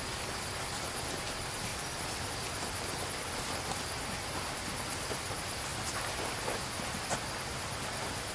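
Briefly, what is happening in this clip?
Steady high-pitched trilling of crickets in a summer field chorus.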